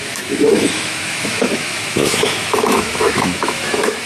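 Irregular clicks and light knocks of plastic and metal as a hand handles the toolbox lock cylinder inside the front glovebox of a Suzuki Burgman 125 scooter, coming thicker in the second half.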